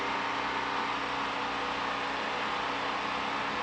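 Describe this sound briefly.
Steady, unchanging hum and rumble of an open-air subway station, with a few faint held tones, while a train is still far down the line.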